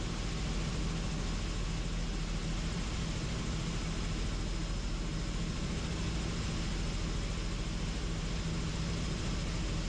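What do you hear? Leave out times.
Helicopter in flight: steady, loud rotor and engine noise with a deep constant hum that does not change.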